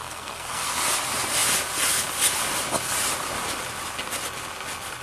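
Engine oil dripping and trickling from the front of a Toyota Camry engine into a catch pan, a faint sizzling patter from the oil pump area. A sharp tick sounds about three seconds in.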